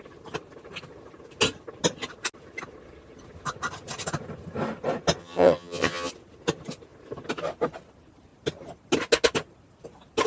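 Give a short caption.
A metal ladle and a wooden spoon scraping and knocking in a stainless steel pot and against a metal jam funnel as hot tomato puree is ladled into glass canning jars. Scattered short clicks and clinks come irregularly throughout.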